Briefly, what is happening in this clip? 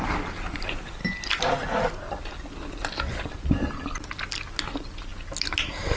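Close-up chewing and biting of people eating rice and pork by hand.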